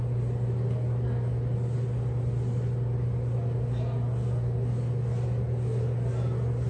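A steady low hum throughout, with faint light rustling of hands working a balloon neck and plastic funnel.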